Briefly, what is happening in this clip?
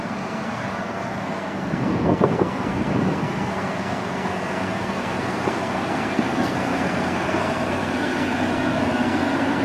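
Heavy diesel earth-moving machines running together: CAT D777 dump truck, CAT D9 bulldozer and CAT 16H motor grader.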